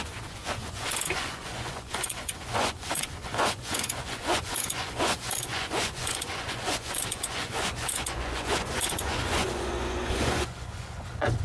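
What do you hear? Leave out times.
Metallic clicking and clinking of a socket wrench turning the belt-tension adjusting bolt on a Kia Ray's alternator, loosening it to slacken the serpentine belt.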